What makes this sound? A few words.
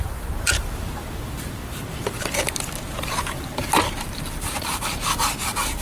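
scraping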